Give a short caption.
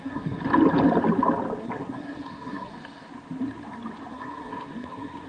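Muffled underwater sound of snuba regulator breathing.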